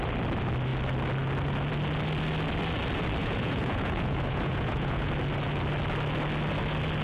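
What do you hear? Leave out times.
Motorcycle at speed on a track, heard from a camera mounted on the bike: a loud, dense rush of wind and engine noise.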